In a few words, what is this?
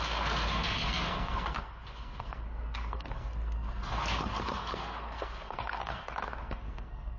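gear rustling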